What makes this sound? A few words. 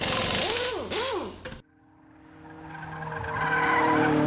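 car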